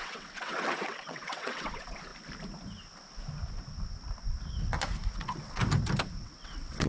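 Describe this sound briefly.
Footsteps wading and splashing through shallow lake water while a canoe is carried overhead.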